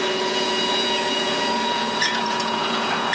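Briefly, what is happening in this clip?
A John Deere tractor pulling a wide disc harrow through tilled soil: a steady engine drone mixed with the hiss and rattle of the disc gangs and harrow tines in the dirt.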